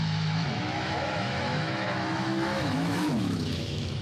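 Race car engines running, one revving up in rising pitch and peaking loudest about three seconds in before easing off.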